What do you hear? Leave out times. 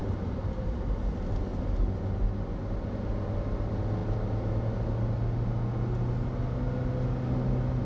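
A car being driven: steady engine and tyre rumble on the road.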